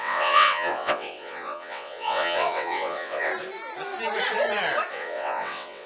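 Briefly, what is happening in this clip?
Excited chatter of a group of young children talking over one another.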